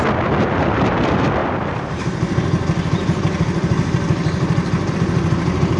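Motorcycle riding with wind rushing over the microphone, then about two seconds in a motorcycle engine idling with a steady, pulsing low note.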